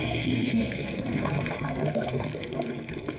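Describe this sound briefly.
Underwater scuba breathing heard through a camera housing.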